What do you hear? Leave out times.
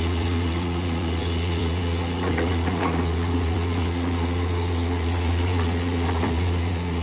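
Kobelco hydraulic excavator's diesel engine running steadily with a low hum, with a few sharp clicks and knocks scattered through.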